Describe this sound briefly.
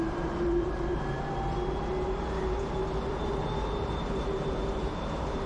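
DFW Skylink automated people-mover train running on its elevated guideway, heard from inside the car.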